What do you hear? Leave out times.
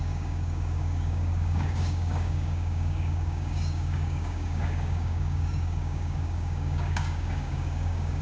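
Garbage truck's diesel engine idling with a steady low hum.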